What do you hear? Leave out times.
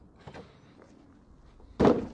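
Cardboard air filter box being opened and handled, with rustling and light knocks.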